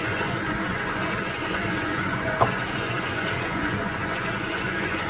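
KitchenAid Artisan stand mixer running steadily, its flat beater mixing cake batter in a stainless steel bowl as eggs go in. A single sharp clink sounds about halfway through.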